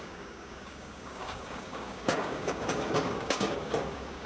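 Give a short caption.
Diesel excavators running steadily.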